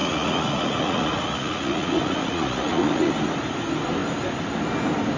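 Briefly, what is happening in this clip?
Class 450 Desiro electric multiple unit running away along the track: a steady rumble of wheels on rail.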